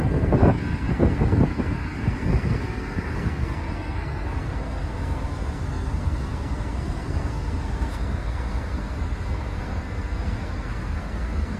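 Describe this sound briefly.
CAT 317 excavator's diesel engine running at a steady idle, a low hum heard from inside the cab.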